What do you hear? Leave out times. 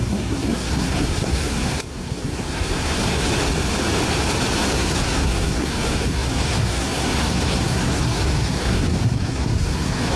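Steady rushing of Harajiri Falls, a wide waterfall pouring into its basin and the river below, heard as a dense, even roar of water. The level drops and jumps back abruptly a few times.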